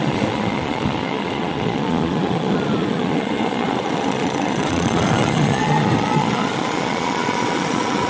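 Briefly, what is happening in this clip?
Steady engine and machinery noise of a semi truck unloading chopped corn silage from its raised dump trailer, with a tractor running on the silage pile.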